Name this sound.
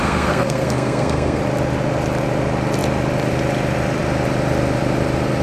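engine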